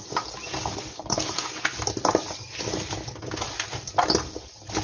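Hand mixing raw carrot sticks with a wet seasoning paste in a stainless steel bowl: irregular soft knocks and rustles as the carrots are tossed against the steel.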